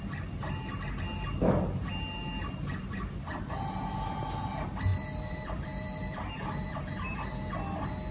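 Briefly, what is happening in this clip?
Open-frame FDM 3D printer running a print: its stepper motors whine in steady tones that jump from pitch to pitch as the print head and bed move.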